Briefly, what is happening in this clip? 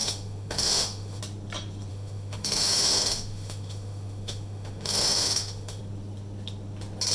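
Red roller tape runner laying adhesive strips on the back of a card panel.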